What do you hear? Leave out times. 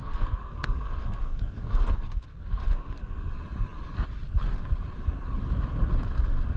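Mountain bike rolling fast down a dirt trail: wind buffeting the microphone and tyre noise, with scattered knocks and rattles from the bike over bumps. A steady higher hum runs through it and drops out briefly a few times.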